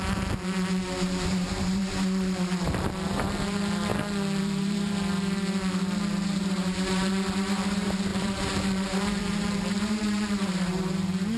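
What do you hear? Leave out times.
Xaircraft X650 quadcopter's motors and propellers whining steadily, close up from the camera on the craft itself.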